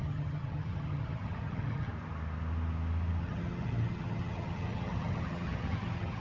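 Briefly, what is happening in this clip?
A vehicle engine runs with a steady low hum.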